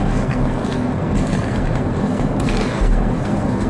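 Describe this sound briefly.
Silicone spatula stirring chopped peaches and sugar in a glass bowl: steady scraping and churning, with scattered light knocks of the spatula against the glass.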